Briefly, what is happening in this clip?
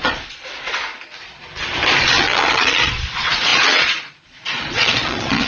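Paper and gift wrapping rustling and crinkling as it is handled, in several separate bursts with short pauses between.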